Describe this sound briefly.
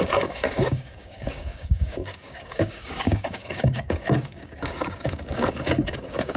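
A plastic action figure being handled and fitted into its cardboard box.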